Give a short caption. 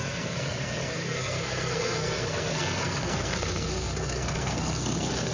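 Motor vehicle engines running steadily, growing louder a few times as vehicles pass by.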